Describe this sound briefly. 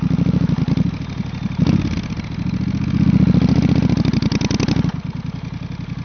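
Triumph Street Scrambler's 900 cc parallel-twin engine running on the road, its pulsing note swelling and dropping back several times as the throttle is worked at low speed, with three short sharp cracks along the way.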